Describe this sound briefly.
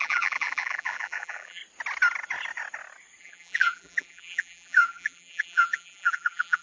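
Crake calling.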